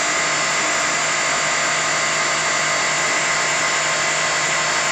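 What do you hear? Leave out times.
Electric detail sander with a triangular pad starting up and running steadily at full speed, sanding cured cold-weld epoxy repair on the car body.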